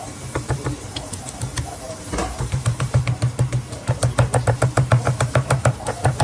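Stone pestle pounding chillies and garlic in a stone mortar: a few light taps at first, then a quick, even run of strokes from about two and a half seconds in, stopping shortly before the end.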